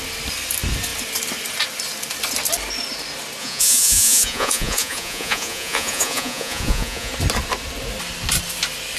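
Light knocks and clicks of plywood parts being handled and set down on a wooden workbench, with a short hiss about three and a half seconds in; no power tool is running.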